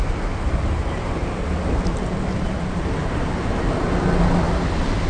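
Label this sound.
traffic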